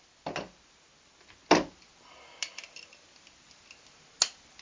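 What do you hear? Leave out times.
Scattered sharp metallic clicks and clinks as nuts are threaded by hand onto the connecting-rod big-end bolts of a Triumph T120 crankshaft.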